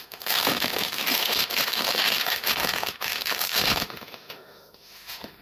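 Foil booster-pack wrapper being torn open and crinkled: a dense crackling rustle lasting about three and a half seconds, then dying down to a few faint rustles.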